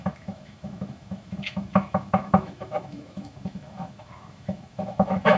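A stirring stick knocking and scraping against the sides of a small plastic container while it mixes a thick slime mixture of glue, shaving foam and baking soda. The clicks are irregular, with a louder, denser run of knocks near the end.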